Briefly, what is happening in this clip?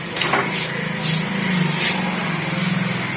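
A few scattered sharp clicks and knocks.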